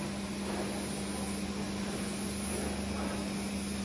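Hydraulic CNC plate rolling machine running with no plate in its rolls: a steady electric-motor and hydraulic-pump hum with a constant low tone and an even mechanical hiss.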